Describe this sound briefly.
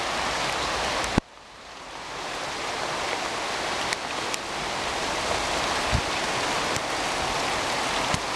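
Hail falling heavily on garden trees and shrubs: a dense, steady hiss of stones on leaves, broken off abruptly several times.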